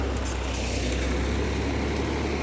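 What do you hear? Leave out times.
Ford farm tractor's engine running steadily while the tractor manoeuvres.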